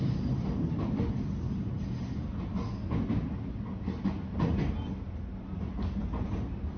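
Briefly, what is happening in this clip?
Running sound heard inside a JR East GV-E400 series diesel-electric railcar.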